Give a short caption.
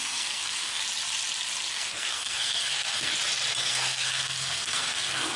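Diced potatoes sizzling in hot oil in a kadai, a steady frying hiss.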